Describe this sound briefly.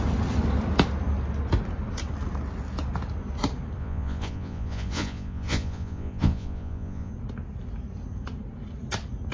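Household items being handled and packed into a box.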